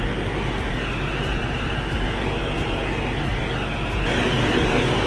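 Gas torch burner burning with a steady rushing hiss while its flame heats a gold bangle red-hot for annealing; the hiss grows louder about four seconds in.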